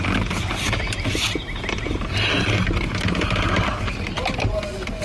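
Steering wheel cover being stretched and worked onto a car's steering wheel by hand: irregular rubbing and scraping of the cover's material against the wheel rim, with scattered small clicks and knocks.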